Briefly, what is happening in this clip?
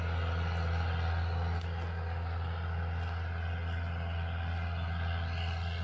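Heavy diesel engine running at a steady speed, a constant low drone.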